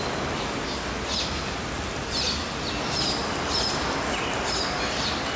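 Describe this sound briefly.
Birds chirping now and then, short high calls scattered throughout, over a steady hiss of outdoor background noise.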